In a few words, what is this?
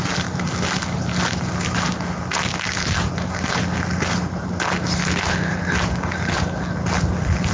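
footsteps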